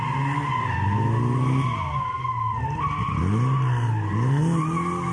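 Ford Sierra rally car's engine revving hard and dropping back several times through the gears as the car slides through a hairpin. A steady high tyre squeal from the skid runs over the engine.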